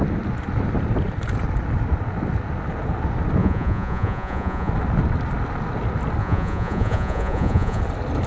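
Wind buffeting the microphone of a moving electric scooter, a steady low rumbling rush with no clear motor whine.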